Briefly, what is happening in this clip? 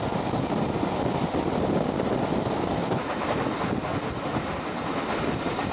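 Steam-hauled passenger train running along the line behind LNER A4 Pacific 60009 Union of South Africa, heard from aboard at an open carriage window: a steady rumble of coach wheels on the rails with rushing air.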